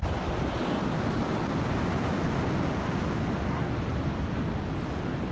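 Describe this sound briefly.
Surf washing up a sandy beach, small waves breaking and running up the shore, with some wind on the microphone.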